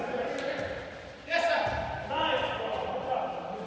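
Indistinct voices of players calling out during an indoor soccer game, growing louder about one and a half seconds in.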